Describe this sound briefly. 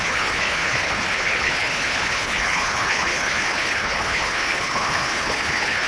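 Steady rush of floodwater in a mountain stream, a continuous, unbroken noise.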